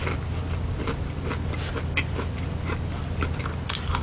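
Close-up eating of a fried cheese ball: a bite at the start, then chewing with small crunches and mouth clicks, a sharper click about two seconds in and another near the end, over a low steady hum.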